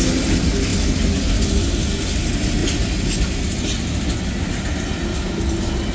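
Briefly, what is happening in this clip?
Freight train's tank cars rolling past at close range: a steady rumble of steel wheels on the rails.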